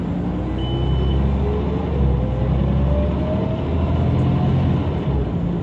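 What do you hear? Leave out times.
Inside a Scania Omnicity single-deck bus under way: the engine and drivetrain get louder as the bus gathers speed.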